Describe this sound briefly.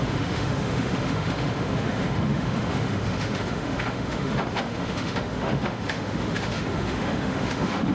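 Heavy diesel machinery, excavators and a recovery truck, running steadily as a low rumble, with scattered clanks and knocks.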